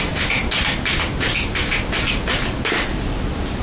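A tarot deck being shuffled by hand: a quick run of short papery flicks, about five a second, with one sharper snap about three seconds in, then the flicking stops.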